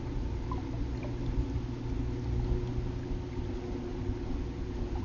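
Tiller-steered electric outboard (trolling) motor on a small dinghy running steadily under way: an even low electric hum.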